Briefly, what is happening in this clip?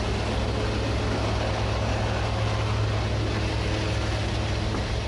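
Diesel engine of a Freightliner Cascadia semi truck idling steadily.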